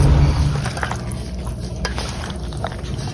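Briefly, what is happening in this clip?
Cooked cavatappi pasta being tossed into sausage and peppers in a stainless steel pan with a silicone spatula: a run of soft scrapes, squelches and clinks against the pan over a low steady hum.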